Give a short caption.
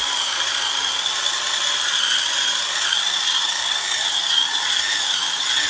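Hurricane Spin Scrubber, a cordless motorised rotating brush, running with its round brush head scrubbing a sink basin: a steady high motor whine that wavers slightly in pitch.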